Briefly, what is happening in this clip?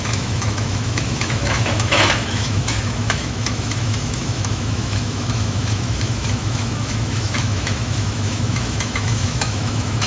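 Garlic fried rice sizzling on a steel teppanyaki griddle while spatulas chop and scrape through it against the metal plate, with frequent sharp clicks, over a steady low hum.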